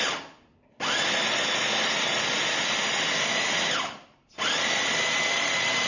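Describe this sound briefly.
Glen mini electric chopper's motor spinning its twin blades through chunks of onion, pulsed by its push button.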